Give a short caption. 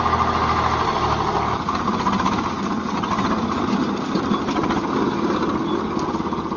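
Diesel farm tractor engines running and idling.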